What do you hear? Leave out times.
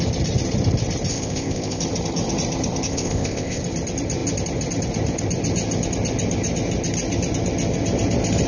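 Railway turntable rotating, its drive machinery running steadily with a fast, even rattle.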